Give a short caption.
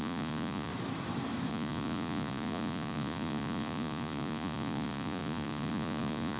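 Steady mechanical hum of a commercial kitchen.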